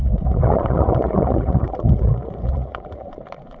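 Underwater water noise picked up by a submerged camera: a loud, low gurgling rumble of moving water and bubbles for about the first three seconds, then quieter, with scattered faint crackling clicks.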